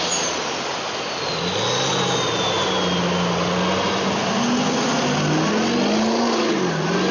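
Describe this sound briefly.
Duramax diesel V8 in a lifted mud truck revving hard under load in deep mud, its pitch rising and falling as the throttle is worked.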